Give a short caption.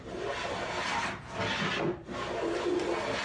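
Stanley 78 rabbet plane cutting a rabbet along the edge of a walnut board, working down to its depth stop.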